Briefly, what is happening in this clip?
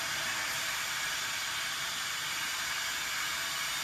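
Milwaukee Road 261, a 4-8-4 steam locomotive, blowing steam from its open cylinder cocks as it pulls away.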